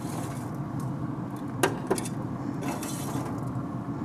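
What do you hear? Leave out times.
Long metal grill tongs clicking and scraping against the grill grate and a steel rib rack as racks of smoked ribs are lifted and stood in it, a few sharp clicks over a steady low whir.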